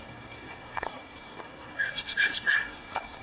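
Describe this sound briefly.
Birds chirping in short, rapid bursts over and over.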